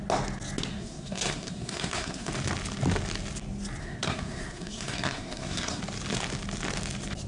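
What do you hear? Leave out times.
Hands squeezing and crumbling reformed blocks of dyed powder (Holi colour and gym chalk). Dry crunchy crackles and snaps come in quick, irregular succession over a soft powdery hiss, with a faint steady hum underneath.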